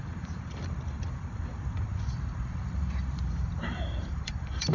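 Handling noise from the black metal frame poles of a golf practice net: a low steady rumble with a brief rustle, then one sharp clack just before the end.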